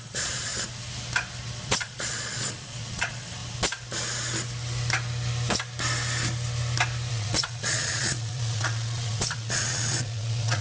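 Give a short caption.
Automatic screw dispenser running.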